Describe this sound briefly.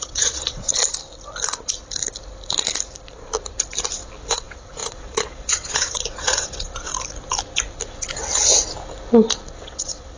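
Close-miked mouth sounds of a person eating fried mujair (Mozambique tilapia) by hand: chewing, wet lip smacks and small crunches.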